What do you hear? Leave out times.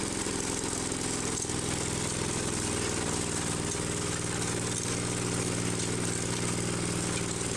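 Honda G35 single-cylinder four-stroke engine on a Honda F400 tiller, running steadily after being repaired with a donor engine block.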